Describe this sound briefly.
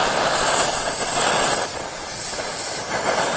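LPG camping burner running under a titanium pot of water that is coming up to the boil: a continuous hissing rumble that rises and falls unevenly in loudness.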